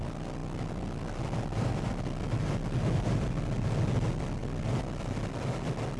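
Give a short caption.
Cammed HSV VE Maloo V8, heard from inside the cabin, pulling hard on track.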